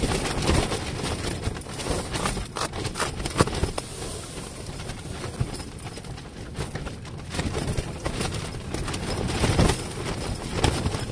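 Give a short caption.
Ice-fishing tent fabric buffeted by strong wind: a steady rushing with irregular flapping knocks and rattles throughout.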